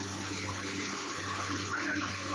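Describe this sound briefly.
A single facer corrugated cardboard production line running with a steady low machine hum made of several held tones.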